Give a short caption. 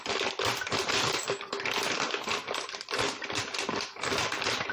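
Peeled prawns being dropped by the handful into a tall clear plastic jar: dense, continuous crackling and clicking as they land on the plastic and on one another, with plastic rustling.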